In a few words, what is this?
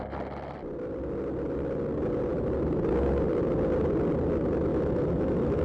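kart engine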